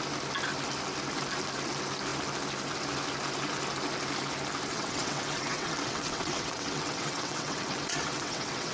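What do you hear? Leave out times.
Fish and potato curry gravy bubbling at a steady boil in an aluminium pan, with a few sharp clicks of a metal spatula and spoon against the pan as the fish is turned.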